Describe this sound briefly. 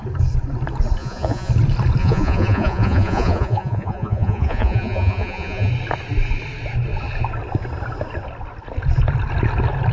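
Scuba diver's regulator breathing underwater.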